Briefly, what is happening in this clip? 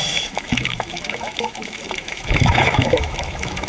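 Scuba diver breathing through a regulator underwater.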